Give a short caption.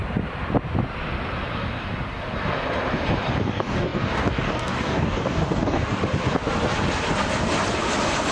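Boeing 737 airliner's jet engines on landing.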